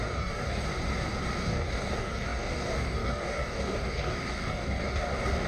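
Motorcycle riding steadily at road speed, heard from a camera on the bike: a constant low rush of wind over the engine and road noise, without change.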